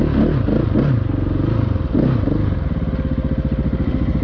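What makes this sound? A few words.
motorcycle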